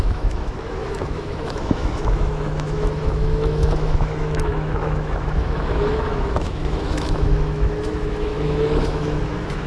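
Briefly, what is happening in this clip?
Hub motor of a DIY VESC-controlled Onewheel-style board whining, its pitch sliding up and down as the board speeds up and slows, over the tyre rolling on asphalt and concrete.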